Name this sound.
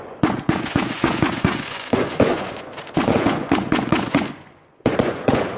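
fireworks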